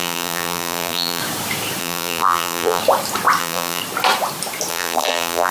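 An irregular run of small water drips and plops at a pond surface, about nine quick plinks starting near two and a half seconds in, the loudest just past the middle.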